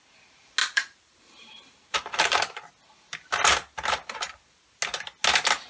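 Plastic makeup products (eyeliner pencils, tubes and pots) clicking and clattering against each other and a clear plastic storage tub as a hand rummages through it, in irregular bursts of rattling.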